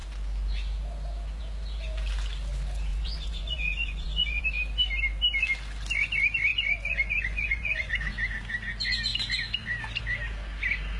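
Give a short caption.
Songbirds chirping in quick runs of repeated high notes, over a steady low rumble.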